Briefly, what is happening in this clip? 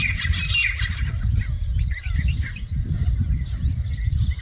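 A group of francolins (titar) squawking and calling over one another in dense waves: rival flocks squabbling over territory. A low rumble runs underneath.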